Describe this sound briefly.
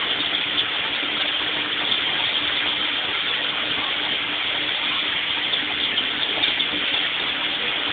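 Steady splashing and gushing of water pouring into a koi aquarium from the filter return, churning up bubbles, with a steady hum underneath.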